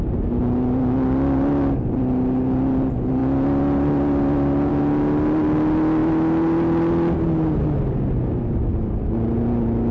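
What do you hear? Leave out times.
Formula Vee's air-cooled Volkswagen flat-four engine heard onboard at racing speed.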